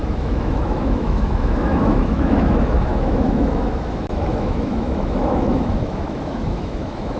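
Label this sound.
wind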